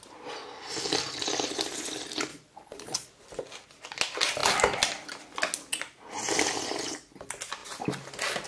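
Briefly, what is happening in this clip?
Crinkling and tearing of crisp fried chicken being handled and pulled apart.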